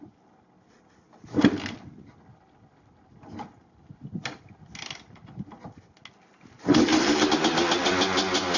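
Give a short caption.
1995 Honda CR250R single-cylinder two-stroke dirt bike cold-started by kick: several strokes of the kick lever turn it over without it firing.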